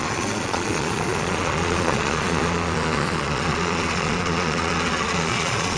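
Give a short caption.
Tata Hitachi hydraulic crawler excavator's diesel engine running steadily as it digs and heaps soil.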